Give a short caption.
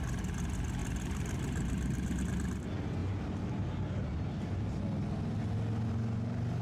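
Motorcycle engines running, loud and low.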